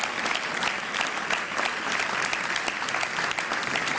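An audience applauding steadily: many hands clapping in a steady dense patter.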